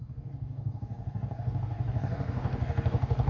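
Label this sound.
motorcycle engine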